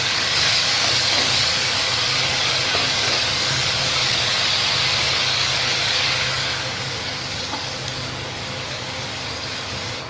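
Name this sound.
frying food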